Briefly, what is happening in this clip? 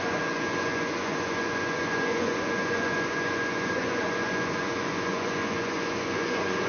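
Shrink-wrap tunnel running steadily: the rushing whir of its hot-air blower fans, with a few fixed whining tones held over the noise.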